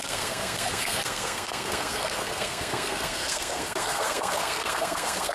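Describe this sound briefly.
Steady rush of a flowing stream, with scattered light clicks and rustles of hands peeling potatoes and unwrapping foil.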